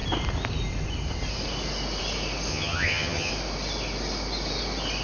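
Rainforest ambience: a steady, evenly pulsing high insect chorus with scattered short bird chirps and one rising whistled call about three seconds in. Two faint clicks come about half a second in.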